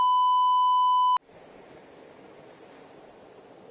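Edited-in censor bleep: a loud, steady single-pitch beep that cuts off abruptly about one and a half seconds in, followed by a faint steady hiss.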